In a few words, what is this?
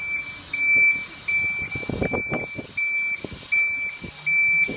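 reversing alarm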